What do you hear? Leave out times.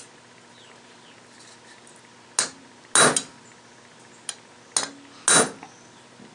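Hammer striking a steel letter stamp held on a knife blade resting on an anvil, stamping the maker's mark into the steel: sharp, ringing metal strikes, many in quick pairs, about twenty in all at uneven intervals, with a faint steady hum underneath.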